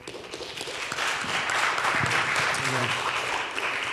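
Congregation applauding, starting about a third of a second in and swelling to a steady clapping, with a few voices mixed in.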